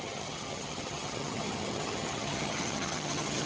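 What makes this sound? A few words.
ocean waves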